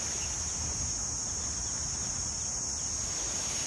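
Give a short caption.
Wind buffeting the microphone in gusts, with small waves washing onto a sandy beach and a steady high-pitched drone underneath.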